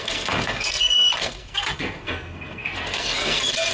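Manual elevator's metal gate and mechanism: a few sharp clanks with short squeaks in the first two seconds, then a steadier low running noise.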